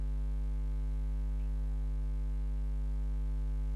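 Steady electrical mains hum at about 50 Hz with a stack of harmonics, carried on the recording with no other sound over it.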